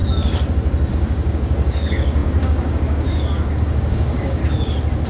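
A bird repeats a short, high, falling call four times, about one every second and a half, over a steady low rumble.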